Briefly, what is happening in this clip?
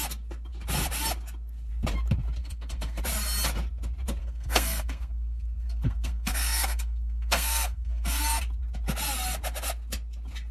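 Milwaukee cordless drill/driver running in many short bursts on screws in the oven's sheet-metal panel, each burst a brief motor whine.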